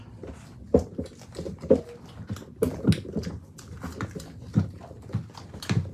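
A mother dog and her litter of puppies making short, irregular grunts, squeaks and low growls as they jostle together.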